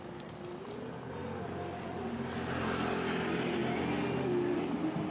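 A motorcycle passing close by, its engine growing louder to a peak about three seconds in, then easing off slightly as it goes past.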